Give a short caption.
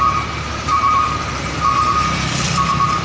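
Container truck's diesel engine running as the tractor-trailer manoeuvres.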